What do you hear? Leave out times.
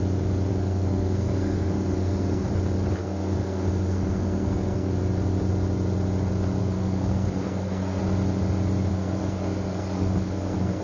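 Airboat's engine and large air propeller running steadily under way: a loud, even drone with a deep hum that holds its pitch throughout.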